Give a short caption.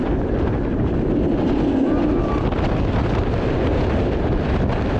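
Kumba, a Bolliger & Mabillard steel roller coaster, heard from onboard: the train rumbles steadily along the steel track.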